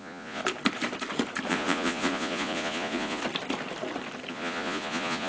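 Water sloshing and splashing as a metal can is swirled and dunked in a plastic tub of water, rinsing the leftover trap dye out of the can. It comes as a quick, irregular run of short splashy clicks, several a second.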